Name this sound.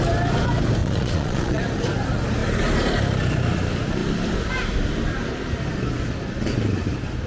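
motorcycle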